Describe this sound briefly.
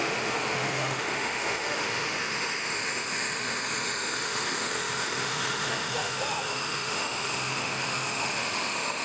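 Farm tractor diesel engines running at full load as they pull a weight-transfer sled, with the engine note shifting in pitch several times.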